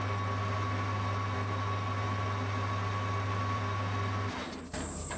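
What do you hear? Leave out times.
Metal lathe running in reverse with a steady hum and a thin high whine while a boring bar cuts the back face of a cast venturi on the crankcase.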